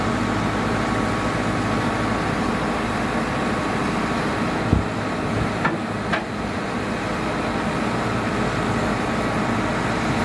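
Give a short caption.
Backhoe loader's diesel engine running steadily while the backhoe arm digs and swings.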